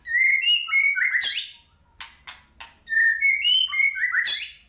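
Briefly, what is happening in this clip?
White-rumped shama singing.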